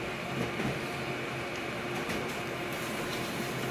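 Office photocopier running a copy job: a steady mechanical running sound as the printed sheet feeds out into the output tray near the end.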